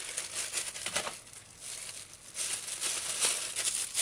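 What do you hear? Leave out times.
Thin clear plastic bag crinkling and rustling as it is handled and opened by hand.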